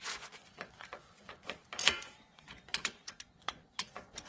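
Torque wrench's ratchet clicking in short strokes on a 22 mm front caliper bracket bolt, bringing it toward 98 ft-lb. There is a louder metallic clink about two seconds in, and a quicker run of clicks in the second half.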